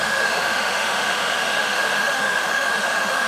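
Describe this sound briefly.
Heat gun blowing air steadily, a fan hiss with a constant whine, shrinking heat-shrink tape over a wire connector.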